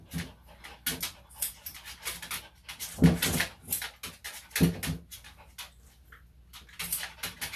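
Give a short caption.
Small Maltese/Shih-Tzu dog vocalizing in four short bursts as he resists being handled for grooming. Sharp little clicks come in between.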